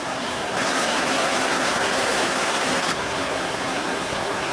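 Creek water rushing and splashing through a man-made wooden channel, a steady rush of water. It gets louder about a second in and drops back about three seconds in.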